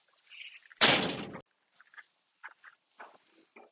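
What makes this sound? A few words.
truck door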